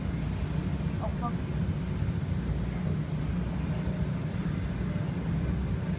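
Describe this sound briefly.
Steady low rumble of a DART light rail train running, heard from inside the passenger car.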